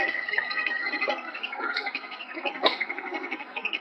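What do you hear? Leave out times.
Railroad motorcar (speeder) running along the track: a steady rattling buzz of engine and wheels.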